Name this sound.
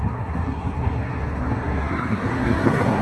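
truck engine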